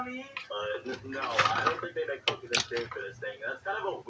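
A person's voice, vocalizing without clear words, with two sharp clicks about half a second apart a little past the middle.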